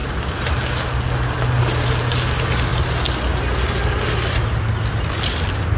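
Absima Sherpa RC crawler's electric drivetrain whirring steadily as it crawls slowly over the forest floor. Dry leaves and twigs crackle and click under its Proline Hyrax tyres.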